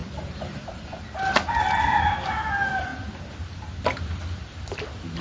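A rooster crows once, a call of about a second and a half that sags slightly at its end, starting about two seconds in. A sharp knock follows about four seconds in.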